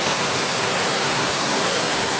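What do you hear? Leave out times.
Steady rushing noise of running water, even and unchanging throughout.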